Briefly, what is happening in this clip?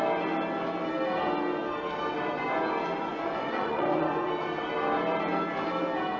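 Christchurch Priory's church bells being change-rung full-circle, an unbroken, even stream of bell strokes in rotating order, heard from the ringing chamber beneath the bells.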